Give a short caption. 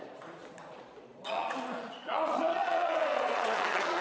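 Table tennis ball clicking sharply off bats and table in the closing strokes of a rally.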